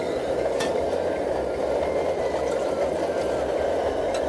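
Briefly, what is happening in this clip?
MSR Dragonfly liquid-fuel stove burning at full flame, a loud steady roar.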